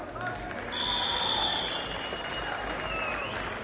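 Arena crowd noise with scattered shouting voices. About a second in, a long, high, steady whistle sounds for just over a second, then carries on more faintly and fades.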